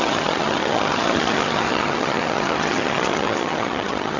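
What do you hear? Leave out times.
Blizzard wind blowing steadily, a continuous rushing of wind and blown snow.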